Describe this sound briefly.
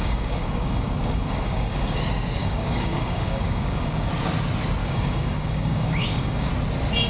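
Steady low engine rumble and traffic noise inside a truck cab moving slowly through dense city traffic.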